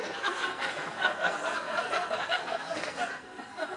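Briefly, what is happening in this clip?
Studio audience laughing.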